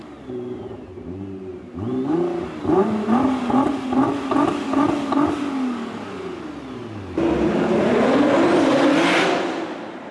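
Nissan GT-R R35's twin-turbo V6 through its quad exhaust, revved in a run of quick blips at a standstill. After a sudden change about seven seconds in, a GT-R accelerates past, loudest about nine seconds in and then fading.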